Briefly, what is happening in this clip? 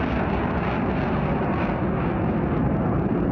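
Ballistic missile's rocket motor, a steady, deep rushing rumble as the missile climbs after launch.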